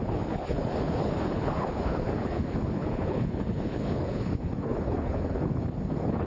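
Wind buffeting the microphone of a camera riding on a moving bicycle: a steady, loud low rumble without a break.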